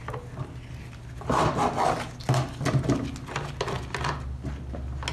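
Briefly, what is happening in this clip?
Plastic top cover of a Homelite 33cc chainsaw being handled and lifted off after its screws are removed.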